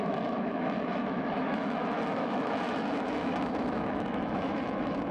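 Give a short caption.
F/A-18 Hornet fighter jet's twin jet engines running through a display pass, a loud, steady roar with faint tones slowly drifting in pitch.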